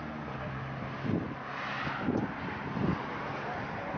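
A car engine idling, with uneven louder pulses about once a second from about a second in.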